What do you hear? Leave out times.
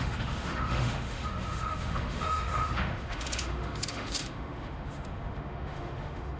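Steady low rumble of distant traffic.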